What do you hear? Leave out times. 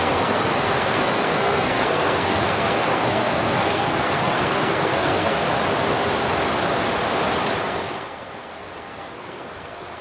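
Shallow mountain stream rushing over rocks and small cascades, a steady wash of water sound.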